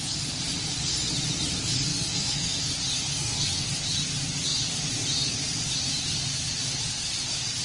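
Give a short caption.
Insects chirping steadily: a fast, high-pitched pulsing trill with scattered shorter chirps, over a low steady rumble.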